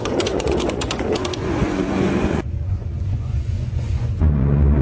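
A rapid run of clicks and rustling, then a steady low rumble of a passenger train heard from inside the carriage, which gets louder near the end.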